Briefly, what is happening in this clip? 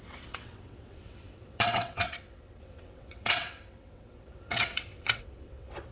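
Dishes and glassware being set down and handled on a kitchen counter: a series of sharp clinks and knocks, with two stretches of cloth or paper rustling between them.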